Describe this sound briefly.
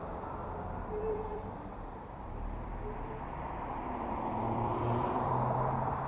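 Street traffic: cars driving past one after another over steady road noise.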